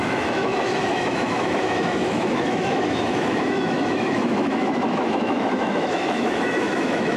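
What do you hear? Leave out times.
Double-stack intermodal container well cars and trailer flatcars rolling past, a steady, loud clatter and rumble of steel wheels on rail.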